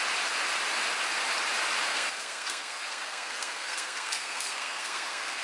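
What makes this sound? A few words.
rain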